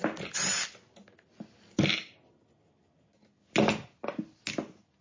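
Cordless driver briefly spinning out the screws of a steel bracket on a motorcycle ABS pump, in short runs. About three and a half seconds in comes a sharp metallic clatter, the loudest sound, then light clinks of the loose bracket and screws being handled.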